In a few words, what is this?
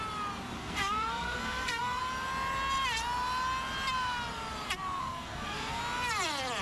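earth auger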